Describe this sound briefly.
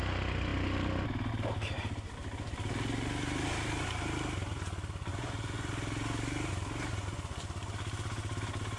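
Royal Enfield Himalayan's 411 cc single-cylinder engine running under way on a gravel track, with loose stones clattering under the tyres.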